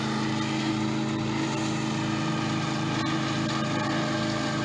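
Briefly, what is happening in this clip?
BCS 740 Power Safe two-wheel tractor's engine running steadily, driving a front-mounted vegetation shredder through tall grass and weeds.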